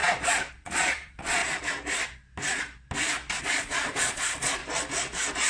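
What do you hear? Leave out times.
A metal hand file rasps back and forth over the welded seam of a green 3D-printed plastic IOM model yacht hull, smoothing the joint between printed sections.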